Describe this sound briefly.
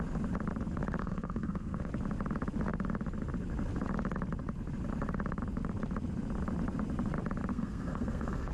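Steady rush of wind on the microphone mixed with the rumble of mountain bike tyres rolling on rough asphalt while riding.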